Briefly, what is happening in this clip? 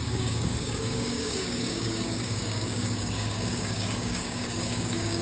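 Diced bacon sizzling in a frying pan, with a steady low hum underneath.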